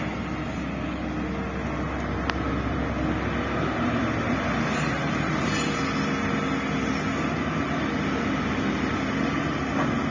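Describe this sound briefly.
Tracked hydraulic excavator's diesel engine running steadily under load while it digs out soil.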